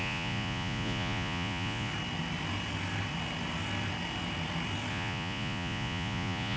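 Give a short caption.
Disc sander running and sanding a small wooden block, a steady high whine over a rasping hiss.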